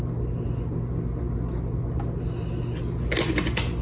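Steady low hum in the background. A short run of light clicks and taps near the end comes from spice shaker jars being handled.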